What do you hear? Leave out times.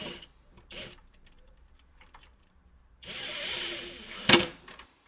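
24-volt cordless drill/driver running in two short bursts.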